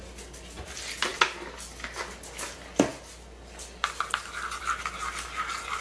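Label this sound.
spoon stirring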